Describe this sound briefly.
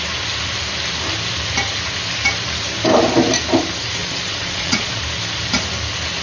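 Chicken pieces frying in oil in a pan, with a steady sizzle, while a slotted spatula scrapes and knocks against the pan as they are stirred.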